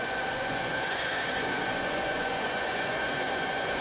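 Steady hum of a running machine with a constant high-pitched whine.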